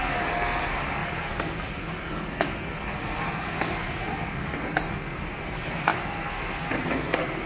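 Steady rumble of a vehicle driving slowly on a dirt road, with sharp knocks about once a second as it jolts over the rough surface.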